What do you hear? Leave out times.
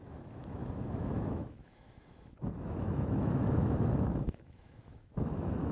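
A person blowing on newly lit grass tinder to build up the flame: three long, hard breaths.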